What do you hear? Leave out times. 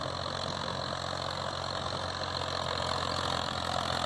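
1989 Massey Ferguson 1035 tractor's three-cylinder diesel engine running steadily under load while pulling a tine cultivator through ploughed soil.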